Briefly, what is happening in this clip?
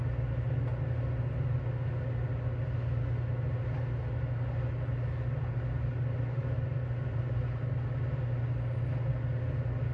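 Steady low rush of a gas stove burner heating a pan of water.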